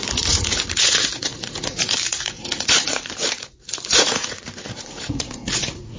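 A Donruss baseball card pack being torn open, its wrapper crackling and crinkling as the cards are pulled out. There is a brief pause about three and a half seconds in, and the sound dies down near the end.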